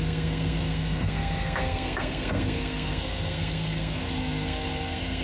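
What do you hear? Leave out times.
A 2018 Komatsu PC170LC-11 hydraulic excavator's diesel engine runs steadily under load while the boom and demolition grapple move and the upper structure swings.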